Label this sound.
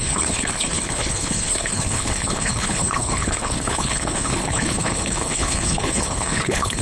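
pouring water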